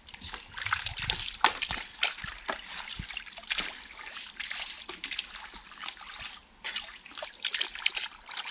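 Water trickling and splashing in many small, irregular splashes and drips.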